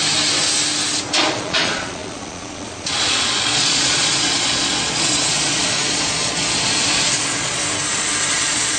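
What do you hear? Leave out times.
YAG laser cutting head cutting steel plate: a loud, steady hiss of the cut and its assist gas, sparks flying.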